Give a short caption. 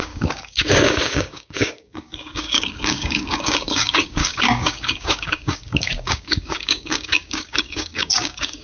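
Close-miked chewing and slurping of spicy malatang noodles and vegetables: wet, crunchy mouth sounds.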